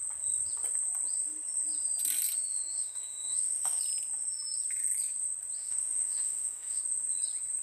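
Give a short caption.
Riverside insects and birds: a steady high insect buzz.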